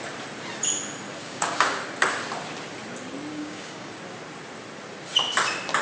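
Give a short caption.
Table tennis ball clicking off the bats and the table in short rallies.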